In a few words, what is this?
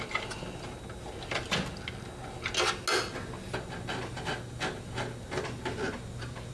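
screwdriver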